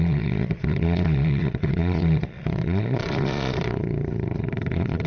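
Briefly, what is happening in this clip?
Volkswagen Golf R's turbocharged four-cylinder engine revved in repeated throttle blips. Its pitch jumps up and falls away each time.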